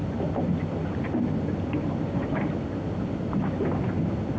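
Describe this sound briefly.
Wind rumbling steadily on the microphone over open water, with light irregular crackles throughout.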